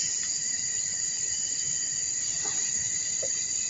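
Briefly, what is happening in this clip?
Jungle ambience: a steady high insect drone.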